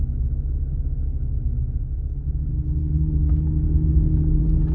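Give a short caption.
Jeep Wrangler engine running at low trail speed, a steady low drone.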